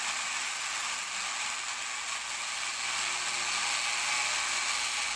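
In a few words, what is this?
angle grinder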